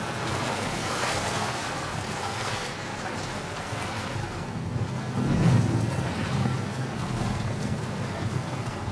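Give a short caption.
Steady heavy rain hiss with low rumbles of thunder swelling up several times.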